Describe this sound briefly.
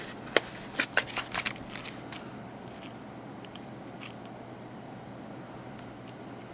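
Paper sticker sheet being handled and stickers peeled off it.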